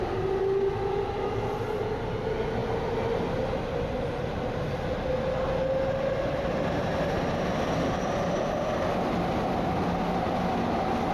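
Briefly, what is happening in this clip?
Tobu 9050 series electric train accelerating through a subway tunnel.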